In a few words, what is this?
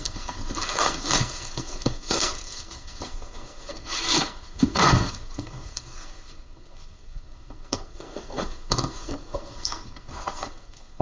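shrink wrap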